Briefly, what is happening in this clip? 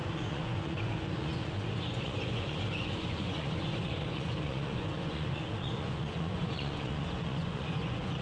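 Steady low hum of a poultry house's ventilation and heating, with a large flock of young pullets peeping in short, scattered chirps over it.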